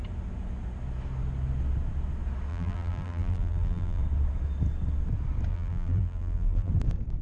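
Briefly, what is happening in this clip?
2011 Honda Civic with a 1.4-litre petrol engine driving: a steady low engine and road rumble inside the cabin, with the engine note shifting pitch a few times.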